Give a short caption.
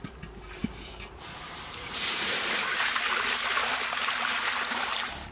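Water poured into a large metal wok that has been heated over a wood fire, hissing loudly as it turns to steam.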